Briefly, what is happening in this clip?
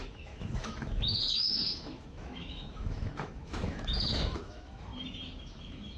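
Yellow canaries in a wire cage fluttering about, wings flapping in short bursts.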